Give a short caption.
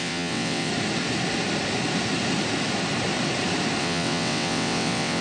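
Snowmelt waterfall cascading over rock: a steady rushing hiss of falling water.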